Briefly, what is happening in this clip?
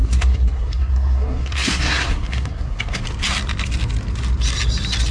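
Cats eating wet food from a plate.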